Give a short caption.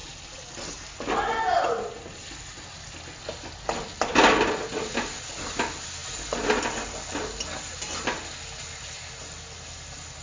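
Chopped tomato, garlic and onion sizzling in hot oil in a metal kadai, stirred with a metal spatula that scrapes and clicks against the pan again and again.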